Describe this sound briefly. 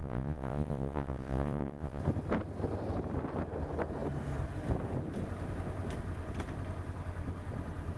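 Car engine and road noise heard from inside the cabin.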